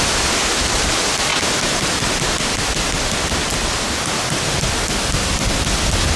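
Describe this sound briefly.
Steady hiss of rain.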